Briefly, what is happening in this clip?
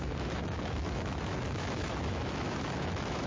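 Strong wind blowing over the microphone, loud and steady throughout.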